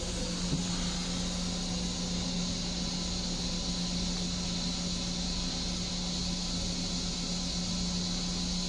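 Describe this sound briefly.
Long Island Rail Road M7 railcar toilet flushing.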